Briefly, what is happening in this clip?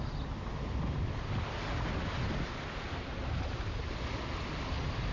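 Ocean surf breaking and washing up a sandy beach, swelling and easing as each wave comes in, with wind rumbling on the microphone.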